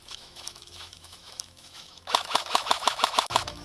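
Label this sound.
airsoft gun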